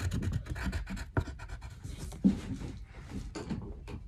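Crayon scratching on paper in quick, short back-and-forth strokes as small areas are coloured in, with a sharper tap about one and a half seconds in and a louder knock about two and a half seconds in.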